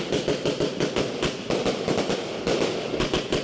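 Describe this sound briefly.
Fireworks going off in a dense, continuous run of sharp pops and crackles from multiple shots fired in quick succession.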